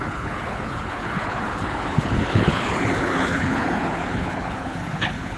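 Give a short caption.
Dump truck's diesel engine running hard to drive the hydraulic hoist as the tipper bed rises and the load of soil slides out.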